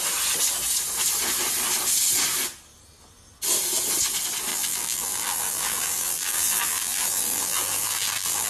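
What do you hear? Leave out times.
Compressed-air blow gun blasting into a car's engine bay, a loud steady hiss of air.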